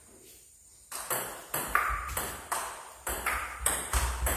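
Table tennis ball being hit back and forth with paddles and bouncing on the table in a quick rally, starting about a second in. It gives sharp clicks about three a second, some with a short ringing ping.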